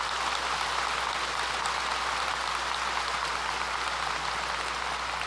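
Audience applauding: a steady, dense patter of many hands clapping, easing a little near the end.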